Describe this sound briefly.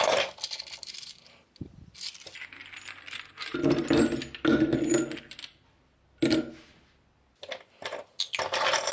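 Pieces of corroded, dug-up brass scrap, plates, fragments and threaded fittings, clinking and clattering against each other as they are picked up by the handful. The clinks come in bursts with short pauses between.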